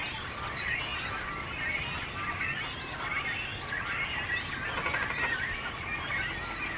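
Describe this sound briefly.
Many birds calling at once: a dense, continuous chatter of short calls.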